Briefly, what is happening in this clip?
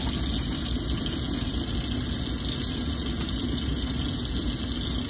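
Water running steadily from a faucet into a stainless steel sink while hands are washed under the stream.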